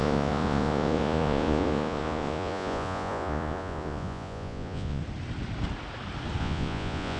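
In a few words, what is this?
sea waves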